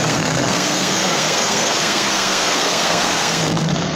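A pair of top fuel hydroplane drag boats running flat out down the course, their supercharged engines very loud and close to overloading the recording, holding steady and then starting to fade near the end as the boats pull away.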